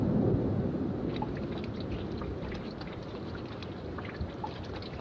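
Splashing of rain on water fades out in the first second. Then water drips from a wet rock ledge in faint, irregular, scattered drops, as the rain stops.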